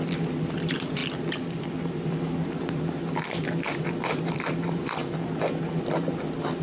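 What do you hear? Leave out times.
A person eating close to the microphone: crisp crunching bites and chewing of fresh lettuce and vegetables. Scattered sharp crunches come throughout, thicker in a few spells, over a steady low hum.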